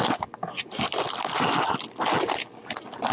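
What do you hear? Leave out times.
Clear plastic bag crinkling in short, irregular rustles as a folded football jersey is handled and slid back into it.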